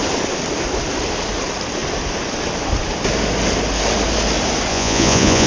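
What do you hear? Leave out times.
Sea waves washing on the shore, a steady surf with some wind on the microphone.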